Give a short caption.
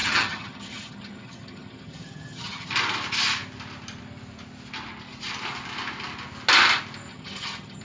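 Metal hand tools clinking and clattering in a steel tray and against the underside of a Bajaj RE three-wheeler during an oil change, in short irregular bursts.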